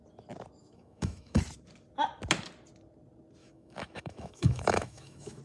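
Several irregular thumps and knocks in short clusters, with handling and movement noise.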